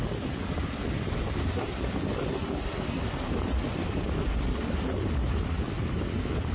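Wind buffeting the microphone over the steady wash of ocean surf breaking on a sandy beach, heard as a constant low rumble.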